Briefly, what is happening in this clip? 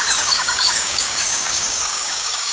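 Outdoor birdsong ambience: several birds chirping and trilling over a steady background hiss, with a fast pulsing trill recurring a few times and a faint, regular high chirping like an insect.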